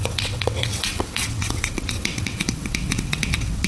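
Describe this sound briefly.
Long fingernails tapping and scratching on a small wooden box, close to the microphone.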